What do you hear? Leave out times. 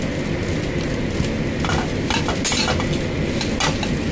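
Rice frying in hot oil in a wok, sizzling.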